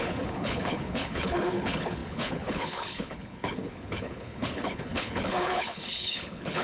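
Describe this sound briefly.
Slow-moving train of passenger coaches rolling past over jointed track and points: repeated wheel clicks and knocks with brief wheel squeals.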